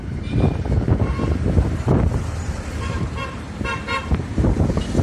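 A horn tooting in several short blasts, most of them between about a half and four seconds in, over low wind rumble on the microphone and street noise.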